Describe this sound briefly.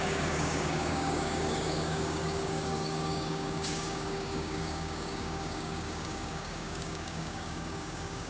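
A yellow rail maintenance-of-way machine's engine running steadily as it rolls along the track past.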